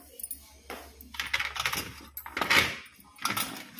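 Dry tamarind pieces rustling and rattling against a stainless-steel mixer jar as they are pushed into it, in several short bursts.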